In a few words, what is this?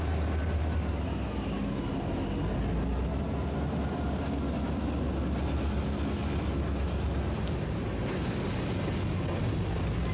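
freight train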